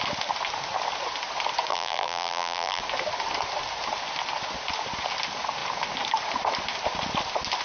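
Underwater ambience: a faint, irregular crackle of sharp clicks.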